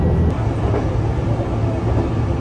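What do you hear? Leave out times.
Running noise of the Tango no Umi diesel railcar heard inside the passenger cabin: a steady low rumble with faint humming tones. The sound changes abruptly a few times.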